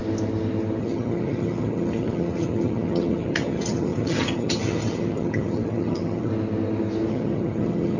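Wet squelching of yogurt-marinated beef cubes being handled and pushed onto a metal skewer, with a few sharp clicks about four seconds in. A steady low hum runs underneath.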